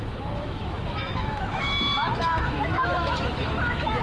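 Distant people's voices, faint and several at once, over open-air background noise.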